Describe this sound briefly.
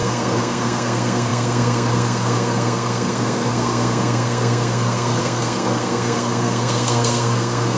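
Steady low mechanical hum, like a fan or machine running.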